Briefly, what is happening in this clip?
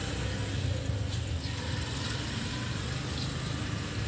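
A Kia Bongo's engine idling steadily while coolant is poured into its radiator after a water pump replacement.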